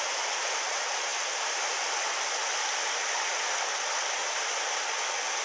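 A small mountain stream's cascade pouring over rocks into a pool: a steady rush of water.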